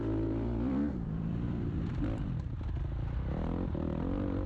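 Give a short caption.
KTM 250 SX-F four-stroke single-cylinder motocross engine revving hard and easing off again and again as it is ridden around a dirt track, heard from the rider's helmet.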